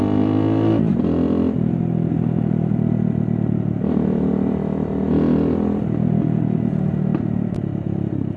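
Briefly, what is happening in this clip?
Keeway Cafe Racer 152's single-cylinder engine heard through an Akrapovic full exhaust system with the dB killer fitted, on the move. The pitch climbs as the bike accelerates and drops sharply at each gear change, several times over, with steadier cruising in between.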